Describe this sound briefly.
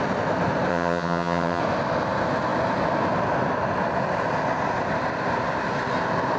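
Sea Harrier's Rolls-Royce Pegasus vectored-thrust turbofan running at hover power.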